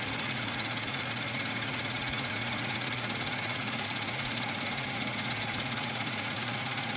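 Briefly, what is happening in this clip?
Microwave oven running with a steady electrical hum while it cooks a cordless drill.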